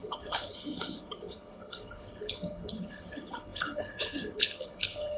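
Pani puri being dipped into a bowl of spiced water and eaten: small splashes and drips of the water and a scattered run of short, sharp crunchy clicks from the puri shells, over a faint steady tone.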